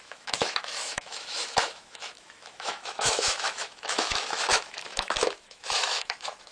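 A cat on catnip rubbing, pawing and rolling in a corrugated cardboard scratcher: irregular bursts of cardboard scraping and crackling, broken by sharp knocks.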